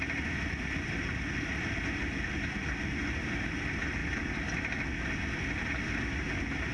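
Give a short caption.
Dirt-track factory stock race car's engine running hard at racing speed, heard from inside the car.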